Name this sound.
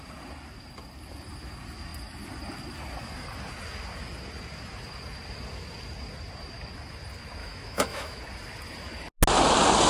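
ocean waves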